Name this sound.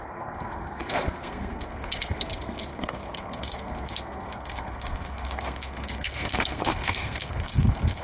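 snow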